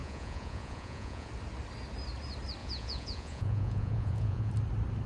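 A songbird sings one short phrase, a brief flat trill followed by four quick falling notes, over a steady low outdoor rumble. The rumble steps up louder about two-thirds of the way through.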